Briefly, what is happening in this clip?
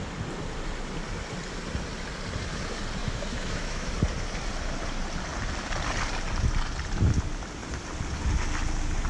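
Creek water rushing and wind buffeting the microphone.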